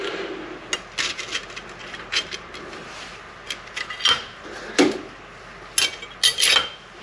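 Transmission clutch plates, steel and friction discs wet with fluid, clinking and clicking as they are stacked by hand onto a 47/48RE overdrive clutch hub: scattered light clicks, the loudest coming in a cluster from about three and a half to six and a half seconds in.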